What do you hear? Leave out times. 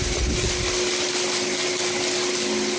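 Clear plastic bag crinkling and rustling in several short bursts as it is cut open with scissors and pulled apart to free a toy.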